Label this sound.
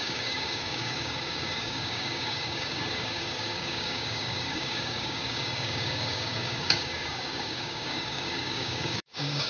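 machine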